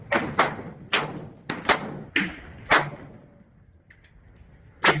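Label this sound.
impact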